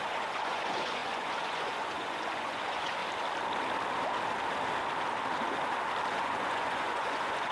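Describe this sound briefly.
Rushing water of a river rapid: a steady, even rush that steps abruptly louder and quieter several times.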